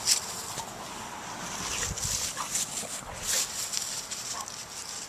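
Footsteps crunching and rustling through dry grass and fallen leaves, with a couple of faint short whimpers from a puppy.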